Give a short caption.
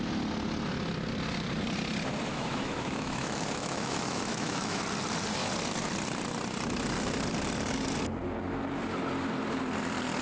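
Briggs & Stratton LO206 single-cylinder four-stroke kart engines running hard in a racing pack, the engine note rising and falling with speed, under heavy wind rush on an onboard camera.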